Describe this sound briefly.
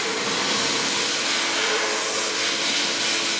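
Compressed air hissing steadily from a hand-held blow gun blasting loose metal powder off a 3D-printed metal part.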